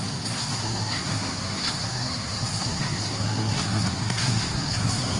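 Steady high-pitched drone of forest insects, cicadas or crickets, with a few faint clicks scattered through.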